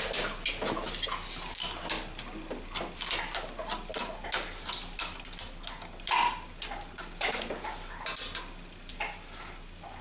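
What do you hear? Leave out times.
Irregular metallic clicks, taps and scrapes as hands work the nut and coil off the valve solenoid of a Meyer E47 snowplow hydraulic pump.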